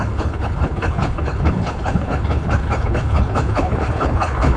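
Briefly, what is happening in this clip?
Narrow-gauge steam locomotive No. 3 'Sir Haydn' working a train of coaches, its exhaust beating in a steady rhythm that grows louder as it approaches.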